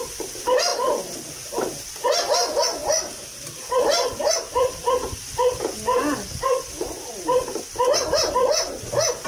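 A small dog barking repeatedly in short, high yaps that come in quick runs of several.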